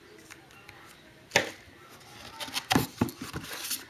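A cardboard trading-card box being opened by hand: a sharp click about one and a half seconds in, then crinkling and light knocks of cardboard and wrapping as the lid comes up.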